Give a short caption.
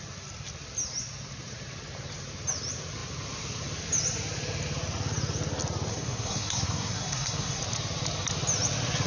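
A motorcycle passing by.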